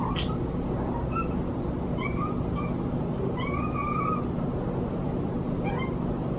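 Kitten giving a series of short, high mews as it watches a moving mouse pointer; the longest call comes about three and a half seconds in. There is a sharp click just after the start.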